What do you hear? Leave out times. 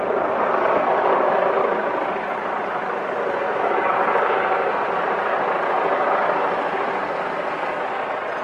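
Twin-engine Airbus Helicopters EC135 flying overhead.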